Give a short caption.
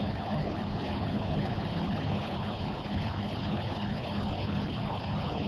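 The Avro Lancaster's four Rolls-Royce Merlin V12 piston engines running on the ground with propellers turning. The loud, steady engine note shifts slightly in pitch a few times as engine speed changes.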